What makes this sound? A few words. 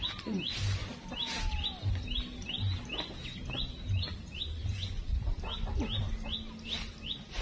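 broom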